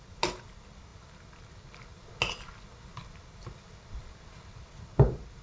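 A metal spoon knocking and clinking against a stainless steel pot while a thick cake filling is stirred and scooped: four short, sharp knocks spread out, the loudest and deepest about five seconds in.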